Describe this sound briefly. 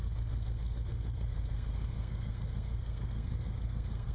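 AMC 304 V8 idling steadily through a new dual exhaust with Hedman headers and MagnaFlow mufflers, heard close to the tailpipes, with a strong low rumble.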